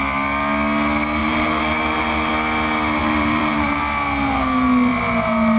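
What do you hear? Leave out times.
Stock 2004 Honda CBR600RR's inline-four engine at racing speed, its pitch climbing and falling over and over, with quick dips at gear changes, heard from on board with wind rush on the microphone.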